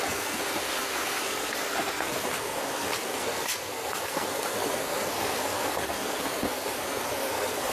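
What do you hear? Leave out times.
Small rocky stream running and cascading over stones in a steady rush, with a few sharp knocks here and there.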